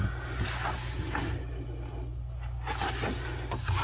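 Pages of a paperback coloring book being turned by hand: soft paper rustles and swishes, with one light tap about a second in.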